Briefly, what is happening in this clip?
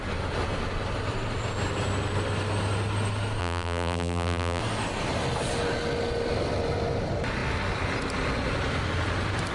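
Truck engine running steadily, a deep, even hum.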